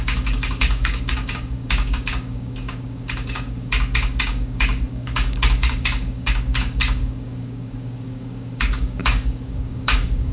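Computer keyboard keystrokes in quick runs, then a short pause and a few more keystrokes near the end, over a faint steady low hum.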